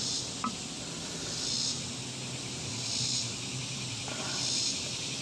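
Chorus of insects trilling steadily, swelling and fading about every second and a half, with a single light click about half a second in.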